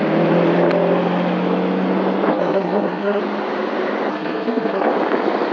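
A Ferrari Enzo's V12 engine passing at low speed, a steady engine note that dies away after about three and a half seconds into street traffic noise. A sharp click comes about a second in.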